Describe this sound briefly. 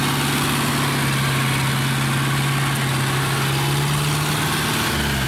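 Engine of a small tracked carrier loaded with rice sacks, running as it crawls through mud.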